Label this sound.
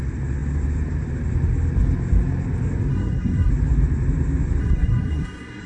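car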